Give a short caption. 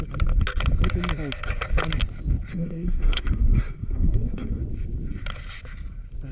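Wind rumbling and buffeting on a handheld action camera's microphone. Scattered sharp clicks and rustling come from handling of the camera and the paragliding harness buckles, with a few faint voices.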